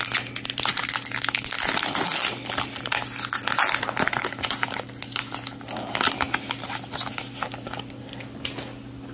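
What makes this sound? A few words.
foil wrapper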